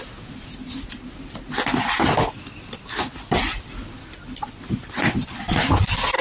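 Pages of a large illustrated hardcover book turned by hand: several quick paper rustles and swishes, the longest just before the end.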